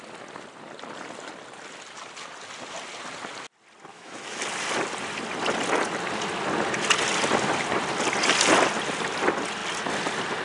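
Wind buffeting the microphone by the sea: a steady rushing with irregular gusts. It drops out for a moment about three and a half seconds in and comes back louder.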